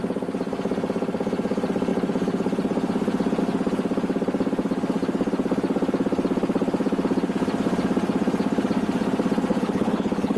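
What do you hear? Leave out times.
Helicopter engine and rotor noise heard from inside the cabin with the side door open, a steady drone in flight.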